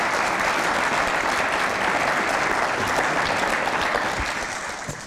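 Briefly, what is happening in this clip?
Large audience applauding steadily.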